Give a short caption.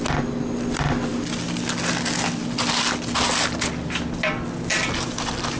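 Gloved hands handling and patting raw ground-beef burger patties on a paper-lined tray: crinkling of the paper and small sharp clicks and taps, over a steady low hum.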